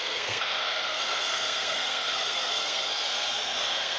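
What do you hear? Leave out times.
Makita 12-inch sliding compound miter saw running at full speed with its blade down, cutting through two wooden test boards in turn. The motor and blade give a loud, steady whine.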